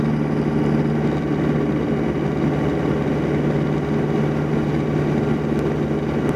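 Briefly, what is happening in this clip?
Single-engine piston light aircraft's engine and propeller, heard from the cockpit as a steady drone in flight.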